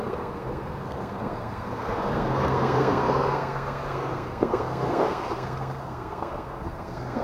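Sea waves washing onto the beach among the rocks, swelling about one and a half seconds in and again near the middle, with wind buffeting the microphone. A steady low hum comes and goes underneath.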